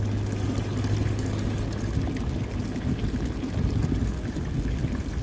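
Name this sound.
fountain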